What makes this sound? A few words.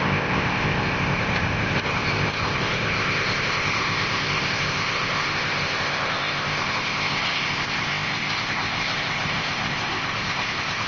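truck engine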